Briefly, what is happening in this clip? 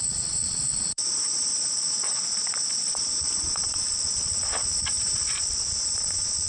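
Steady, high-pitched trilling chorus of late-summer insects, unbroken throughout.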